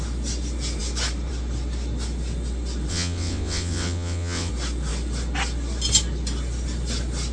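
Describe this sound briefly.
Light rubbing and scratching with many small ticks from painting supplies being handled: a plastic palette tray and a brush on a canvas.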